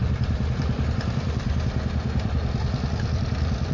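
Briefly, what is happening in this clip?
Petrol tamping rammer (jumping-jack compactor) running steadily, its small engine and pounding foot making a fast, even chatter as it compacts the trench soil.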